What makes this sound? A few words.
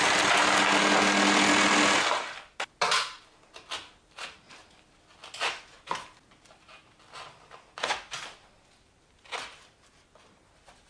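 power tool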